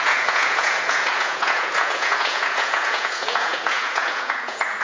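Small crowd of spectators applauding after a table tennis rally, dying away near the end.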